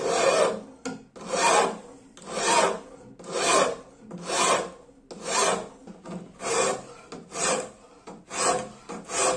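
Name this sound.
file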